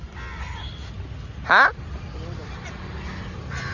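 Crows cawing faintly in the background, once about half a second in and again near the end. A short spoken "haan" cuts in just before two seconds.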